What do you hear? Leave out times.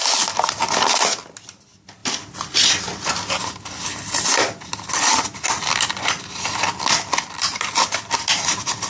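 Cardboard-and-plastic toy packaging being torn open and crinkled by hand, in irregular bursts of ripping and rustling with a few short pauses.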